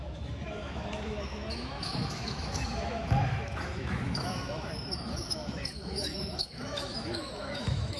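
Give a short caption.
A basketball dribbled and bouncing on a hardwood gym floor during play, with indistinct voices of players and onlookers.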